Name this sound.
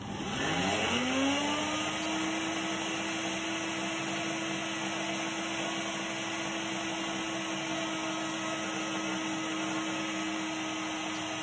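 blender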